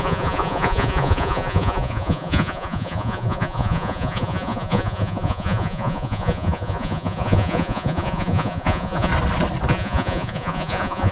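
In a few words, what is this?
simmering sauce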